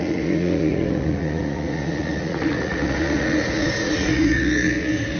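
A motor vehicle's engine running steadily, with a thin high whine over it.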